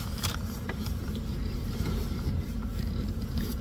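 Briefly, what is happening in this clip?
Eberspächer D2L diesel parking heater running with a steady low drone, keeping the parked car warm with the engine off.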